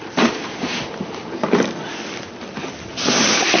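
Rummaging through garbage in a dumpster: things shifting and rustling with a few light knocks, then a louder hissing rustle in the last second.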